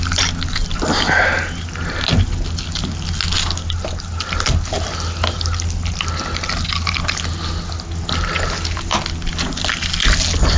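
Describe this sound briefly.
Hands gutting a rainbow trout on a plastic cutting board: wet squishing and pulling of the entrails, with scattered small clicks and scrapes.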